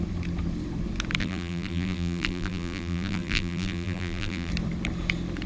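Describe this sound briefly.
Yamaha WaveRunner jet ski engine idling with a steady low drone.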